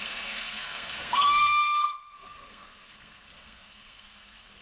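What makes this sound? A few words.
steam locomotive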